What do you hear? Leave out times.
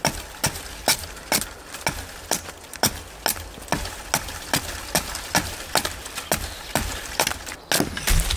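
Hatchet chopping into an upright birch pole, hewing off long shavings.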